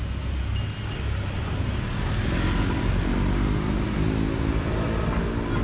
Soundscapes > Urban
Street Ambience, Chinatown, Bangkok, Thailand (Feb 22, 2019)
Street recording in Chinatown, Bangkok, on February 22, 2019. Captures the mix of traffic and lively energy.
ambience, Bangkok, Chinatown, street, Thailand, traffic, vendors